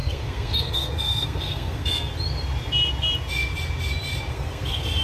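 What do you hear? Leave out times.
Background traffic: a steady low rumble, with short high-pitched toots coming and going.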